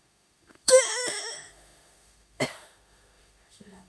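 A boy's short, loud cough-like vocal noise with a wavering pitch about a second in, followed about a second and a half later by one brief sharp burst.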